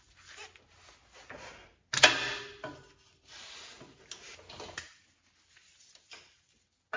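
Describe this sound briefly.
Hand socket ratchet clicking in quick runs, with clinks of metal tools, as bolts are loosened under the car to remove the starter.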